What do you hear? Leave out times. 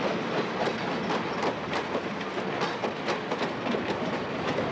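Vintage passenger cars rolling past on the track, their wheels clicking steadily over the rail joints in a continuous clickety-clack with running rumble.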